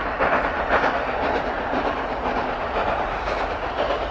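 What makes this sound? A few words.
steam locomotive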